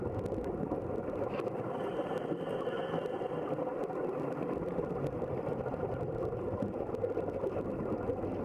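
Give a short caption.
Steady, muffled rumble of water heard through an underwater camera housing.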